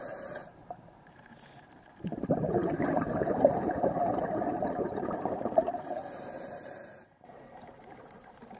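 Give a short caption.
Open-circuit scuba regulator breathing underwater.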